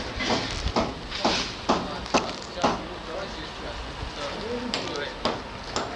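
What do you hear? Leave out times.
Footsteps crunching over broken glass and brick rubble, with irregular clicks and scrapes, and people talking in the background.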